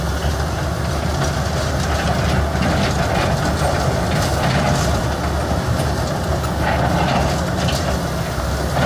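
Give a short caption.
Heavy diesel earthmoving machinery running steadily.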